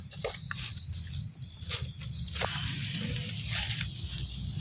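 Insects chirring steadily as a high outdoor chorus, with a few brief rustles and clicks about one, two and two and a half seconds in.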